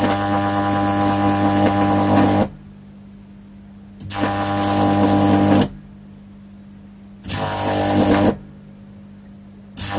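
High-voltage AC arcs from a 1.9 kVA microwave oven transformer at 2370 V, buzzing and hissing as the electrodes are touched and drawn apart: five bursts, each shorter than the last. A low steady hum sounds between them.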